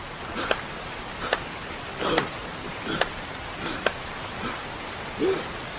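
Steady rain, with a man's short, ragged gasps for breath about once a second as he struggles out of the mud.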